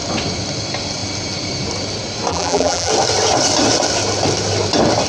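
A long metal spoon stirring a watery spice paste in an aluminium cooking pot, sloshing and scraping against the metal. The stirring starts about two and a half seconds in; before that only small ticks of the spoon.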